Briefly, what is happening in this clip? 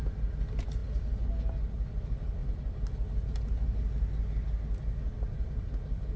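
The Chevrolet Express's 4.3-litre V6 runs with a steady low rumble, heard from inside the cab. The engine has a small cylinder-3 misfire that the scan tool logs. A few faint clicks sound over it.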